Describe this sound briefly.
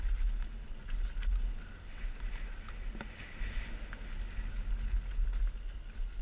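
A Scott Gambler downhill mountain bike descending a dirt trail: tyres on dirt and the bike's parts rattling and clicking, with wind rumbling on a helmet-mounted microphone.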